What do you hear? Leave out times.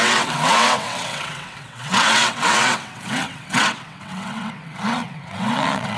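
Monster truck engine revving hard, its pitch climbing and dropping again and again as the truck tears across dirt and grass.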